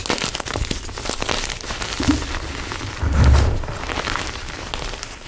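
BSN Plain Jane gym chalk being crushed and squeezed by hand: crunchy, irregular crackles and snaps as the soft blocks and crumbs break apart. A dull low thump comes about two-thirds of the way through.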